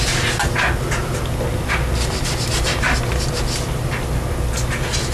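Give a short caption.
Ceramic knife sawing through the loose strands of Amsteel Blue Dyneema rope on a wooden cutting board: a scatter of short scraping cuts. The blade is getting a little dull.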